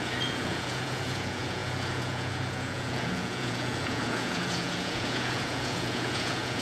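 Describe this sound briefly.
Hitachi 670 LCH excavator's diesel engine running steadily under load.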